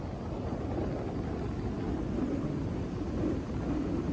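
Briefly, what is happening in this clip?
Steady rush of wind and road noise from a moving vehicle.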